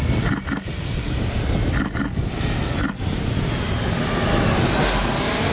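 Jet airliner passing low overhead, its engine noise filling out and shifting in pitch over the second half.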